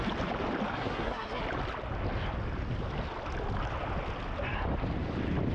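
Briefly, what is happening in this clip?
Wind buffeting the microphone over a steady rush and splash of water skimming fast just below, with deep rumbling gusts and no engine or voice.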